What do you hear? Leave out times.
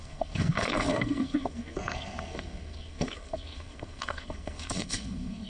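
Broody chicken hen clucking now and then, over scattered clicks and knocks as a plastic chick feeder and drinker are lifted out of the wire-floored run.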